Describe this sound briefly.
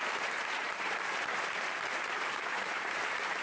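Audience applauding steadily, a dense clatter of many hands clapping.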